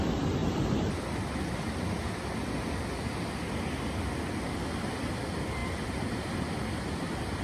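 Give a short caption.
Steady rush of a mountain stream pouring over a small rocky cascade, an even hiss of water.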